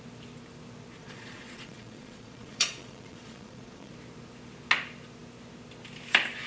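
Kitchen knife striking a plastic cutting board while dicing a red onion: three sharp knocks a couple of seconds apart and a few lighter taps, over a steady low room hum.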